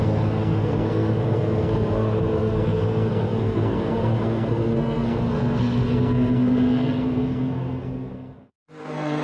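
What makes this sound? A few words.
race car engine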